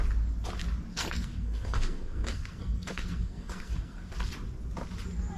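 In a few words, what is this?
footsteps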